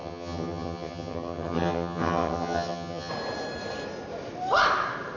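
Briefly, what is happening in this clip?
Hushed arena crowd with scattered shouts of encouragement from spectators.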